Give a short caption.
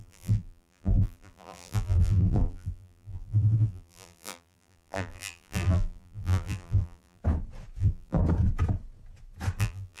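Irregular knocks, thuds and scrapes of a wooden board and hand measuring tools (tape measure, steel square, pencil) being handled and set down on a worktable.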